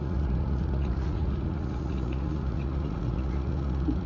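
Steady low hum of a car idling, heard from inside the closed cabin, with faint chewing and mouth sounds over it.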